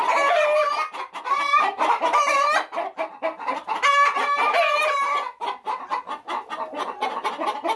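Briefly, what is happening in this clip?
A flock of hens and a rooster clucking and calling loudly without pause, many calls overlapping.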